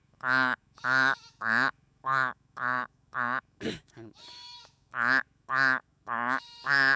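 A man mimicking a duck's quacking with his voice through cupped hands: a string of short quacks about two a second, with a brief break just past the middle.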